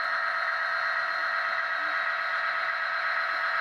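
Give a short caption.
HO-scale model turntable's drive motor and gearing giving a steady, high whine as the bridge slowly turns a model steam locomotive.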